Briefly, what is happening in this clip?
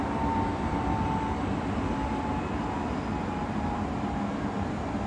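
Running noise inside an Odakyu 3000 series electric train: a steady rumble of wheels on rail with a thin motor whine that falls slowly in pitch as the train slows.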